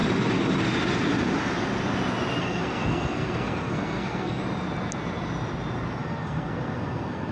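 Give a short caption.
Boeing 757-200 freighter's twin turbofan engines running at taxi power close by, a loud steady jet noise with a high whine.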